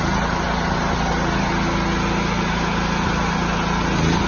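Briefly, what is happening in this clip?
Open-frame 8000 W petrol generator engine running steadily under the load of an inverter stick welder, together with the hiss and crackle of the welding arc as an electrode burns.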